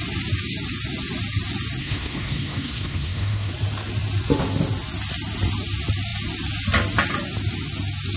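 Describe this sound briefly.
Food sizzling and frying on a cast-iron griddle plate on a barbecue grill, a steady high hiss.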